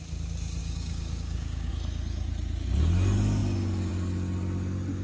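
An engine running steadily, then revving up about two and a half seconds in, rising in pitch and getting louder before holding at the higher speed.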